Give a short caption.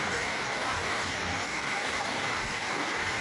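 Heavy hail and rain pelting down in a dense, steady rush of noise.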